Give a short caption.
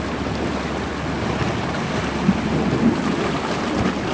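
Sea waves washing and splashing against a rocky shore.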